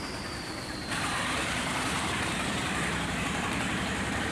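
Engine of a wooden riverboat running steadily as it passes close by, with the wash of water along its hull. It gets louder about a second in.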